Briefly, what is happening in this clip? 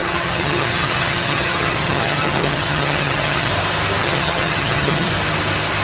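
Kerres KBW 801 combo vegetable washer running steadily: a constant rushing hiss over a low motor hum, its outfeed conveyor belt turning.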